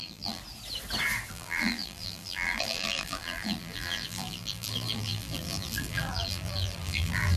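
Domestic chickens clucking, with a steady run of short, high, falling chirps from small birds behind them. A low rumble grows louder over the last few seconds.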